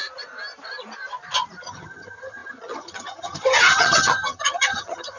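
Flock of chickens and roosters clucking, with a loud flurry of squawking and wing-flapping about three and a half seconds in as the birds scatter.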